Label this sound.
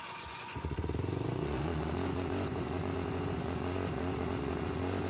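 dirt bike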